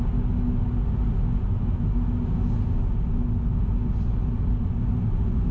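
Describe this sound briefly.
Car driving at a steady speed: an even, continuous low rumble of tyre, road and engine noise with a faint steady hum in it.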